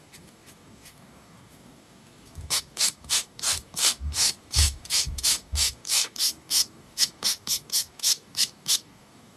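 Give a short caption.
Scraping and rubbing on fingernails as softened gel polish is worked off with an orange wood stick.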